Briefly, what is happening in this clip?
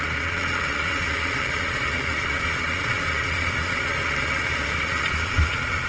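Ski-Doo touring snowmobile engine running under way.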